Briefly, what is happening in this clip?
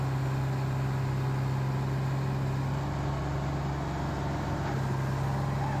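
John Deere 5310 tractor's three-cylinder diesel engine running steadily, hitched to a heavily loaded sugarcane trailer.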